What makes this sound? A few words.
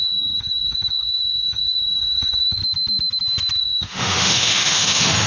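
ultrasonic welder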